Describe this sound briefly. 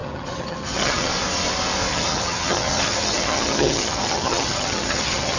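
Mechanical punch press running with a steady hum.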